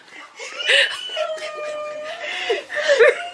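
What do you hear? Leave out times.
Women laughing excitedly, mixed with high, drawn-out cries of delight.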